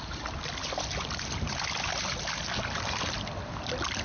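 A hooked trout thrashing at the surface of shallow lake water as it is brought in to be landed by hand: a quick run of small, sharp splashes, with a short pause before a last flurry near the end.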